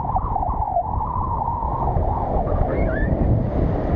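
Off-road SUV driving through a flooded track past the microphone: its engine note gives way to a rushing wash of water spray around the wheels as it ploughs by, with wind on the microphone.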